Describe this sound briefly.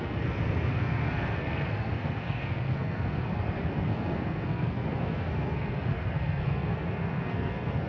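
An F-15J fighter's twin afterburning turbofan engines at full power with afterburners lit during the takeoff roll: loud, steady jet noise with a deep rumble.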